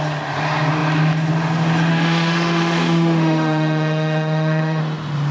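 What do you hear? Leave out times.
BMW 116i rally car engine held at high revs under load, its pitch fairly steady and edging upward, over a loud rushing noise.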